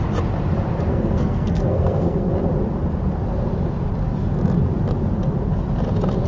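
Steady low outdoor rumble with a few faint light clicks, as the mirror glass and housing are handled.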